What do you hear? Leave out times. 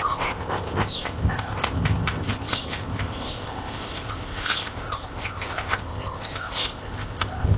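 Bullmastiff puppies whimpering in short, high squeaks, over many small clicks and taps.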